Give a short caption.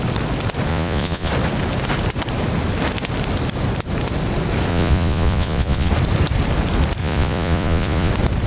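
Wood campfire crackling, with a steady hiss and frequent sharp pops and snaps.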